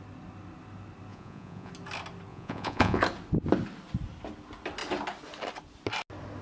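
Hotel room door being opened: the metal lever handle and latch click, then a run of knocks and rattles as the door swings open, the loudest clicks just before halfway.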